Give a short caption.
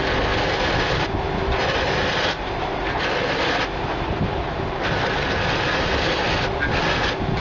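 Steel edges of a knife's handle tang being smoothed by abrasion.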